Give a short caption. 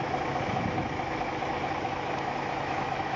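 Road traffic, with a truck and other vehicles passing close by and their engines running.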